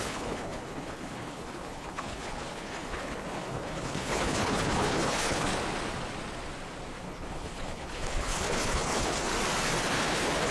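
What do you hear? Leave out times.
Sea waves breaking and washing against a rocky shore.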